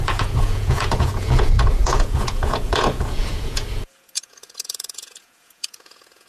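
Light scattered clicks and handling noise of a screwdriver undoing screws in an all-in-one computer's plastic back housing. About three and a half seconds in, the sound cuts off to dead silence.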